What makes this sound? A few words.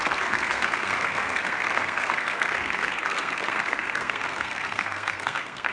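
applause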